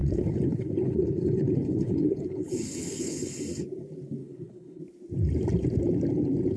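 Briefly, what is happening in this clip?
A diver breathing underwater through a scuba regulator.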